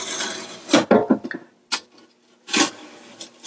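Craft-knife blade slicing through foam core: a scratchy hiss for about the first second. Several separate sharp clicks and knocks follow.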